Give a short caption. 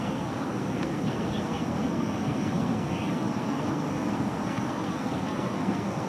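Outdoor wetland ambience: a steady low rumble, with many faint, short bird chirps scattered throughout and a steady high-pitched hum.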